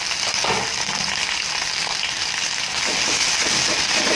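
Shallots, garlic and curry leaves sizzling and crackling in hot sesame oil in a kadai, with a wooden spatula stirring them. The sizzle grows louder about three seconds in.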